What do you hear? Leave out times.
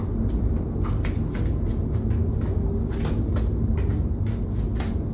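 Sneakers tapping and scuffing on a foam exercise mat during push-ups and mountain climbers.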